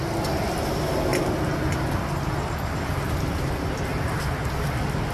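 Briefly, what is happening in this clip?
Eggs frying in bacon grease in a stainless steel skillet over a charcoal grill: a steady sizzle with a few faint ticks, over a low rumble.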